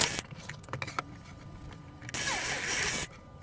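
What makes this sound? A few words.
drill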